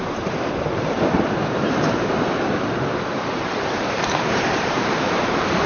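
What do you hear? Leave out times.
Sea surf breaking on a rocky shore, a steady rushing wash that grows gradually louder, with a few faint clicks.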